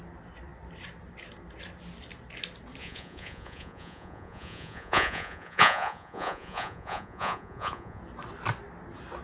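Anodised aluminium hookah stem and downpipe being fitted together and into the glass base. A quiet stretch gives way about halfway through to a run of sharp clicks and knocks, two or three a second. The first two are the loudest.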